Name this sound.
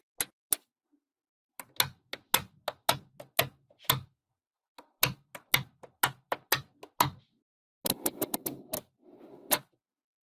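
magnetic balls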